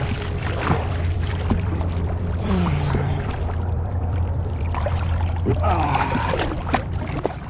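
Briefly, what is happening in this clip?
Water splashing and sloshing against a jet ski's hull, with short knocks.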